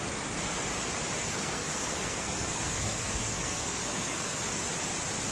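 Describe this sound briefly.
Heavy tropical downpour, a dense, steady hiss of rain with no let-up.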